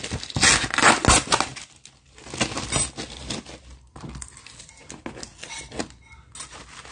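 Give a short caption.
A small cardboard box sealed with packing tape being cut with scissors and torn open by hand: a long series of irregular ripping and tearing noises, with some crinkling.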